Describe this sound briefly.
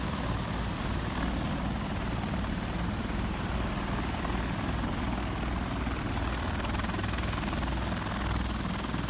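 Rotor and turbine noise from V-22 Osprey tiltrotors running on the heliport pad and a helicopter flying nearby: a loud, steady drone.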